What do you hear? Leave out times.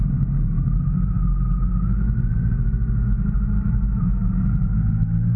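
Motorcycle engine running at road speed, its note drifting up and down in pitch.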